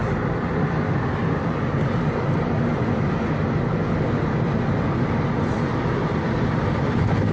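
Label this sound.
car road noise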